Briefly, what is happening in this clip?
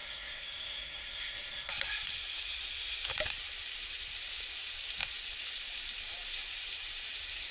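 Steady hiss with scattered sharp clicks and taps, bunched in two clusters, from an action camera sealed inside its clear waterproof housing. The case shuts out most outside sound, leaving the recording's own hiss and the knocks of hands handling the housing.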